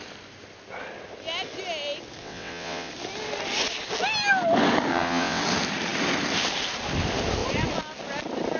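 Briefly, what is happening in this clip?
Skis running and scraping over packed snow with a steady rushing noise of wind on the moving microphone, broken by several high-pitched yelled calls from the skiers.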